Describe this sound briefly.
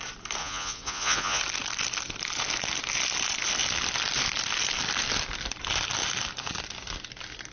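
Packaging being unwrapped by hand, crinkling and tearing.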